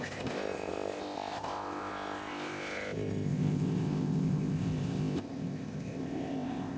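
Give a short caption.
Yamaha Jupiter Z single-cylinder four-stroke, bored to 130 cc with a PWK 32 carburettor and JRM exhaust, running steadily at a raised idle.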